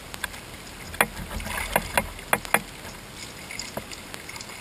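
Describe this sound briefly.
Sharp knocks and clicks of fishing gear and hands against a plastic kayak while a hooked fish is reeled in and landed. There are about ten in all.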